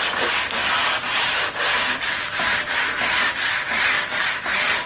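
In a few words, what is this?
sanding block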